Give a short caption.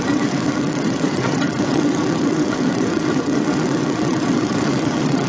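Small engine of a motorized rail cart (draisine) running steadily under way along the track.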